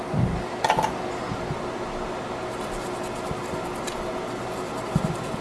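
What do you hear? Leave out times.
Steady hum of a bench fan under faint brushing and scratching from a cleaning brush being worked.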